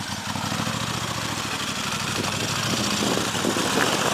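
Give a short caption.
2000 Moto Guzzi Quota 1100ES's air-cooled V-twin, fed by a Weber 38 DGAS carburettor conversion, idling steadily just after starting.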